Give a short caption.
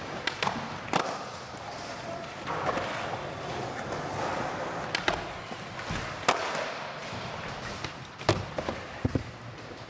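Skateboard wheels rolling on the park's floor and wooden ramps, with many sharp board clacks and landing slaps scattered throughout.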